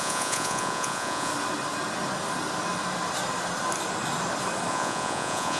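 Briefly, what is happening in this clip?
Perce-Neige funicular car running, heard from inside its cab as it rolls slowly into the station.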